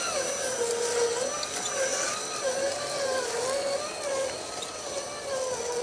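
Electric motor and gear drive of an RC scale crawler whining, its pitch rising and falling as the throttle is worked over rocks.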